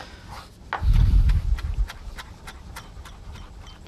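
Chef's knife rough-chopping fresh parsley on a plastic cutting board: quick, light knocks of the blade on the board, about four a second, with a low thud about a second in.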